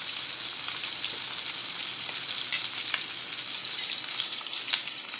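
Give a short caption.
A pot of chicken sinigang at a rolling boil on a gas stove.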